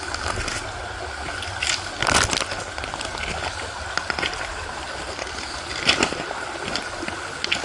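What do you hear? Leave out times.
A shallow creek trickling over stones, with scattered crunches and knocks of footsteps on creek-bed cobbles.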